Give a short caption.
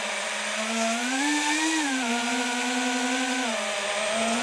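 FPV quadcopter's electric motors whining through the onboard camera's microphone.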